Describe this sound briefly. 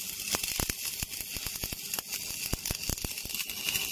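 Stick (shielded metal arc) welding arc burning continuously with a dense, irregular crackle and sizzle as an electrode runs a bead along 3 mm steel, the old machine set to high amperage.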